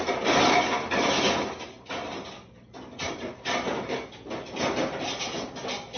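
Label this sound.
rustling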